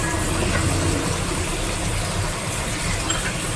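Chicken, carrots and onion frying in oil in a nonstick wok: a faint, steady sizzle over a low hum.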